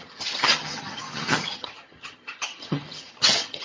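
A chair scraping and creaking as someone gets up from a desk, with scuffs and knocks of movement on a wooden floor and a louder knock near the end.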